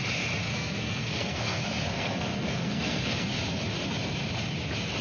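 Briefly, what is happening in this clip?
Steady running rumble of a passenger train crossing a steel truss railway bridge, heard from aboard the train.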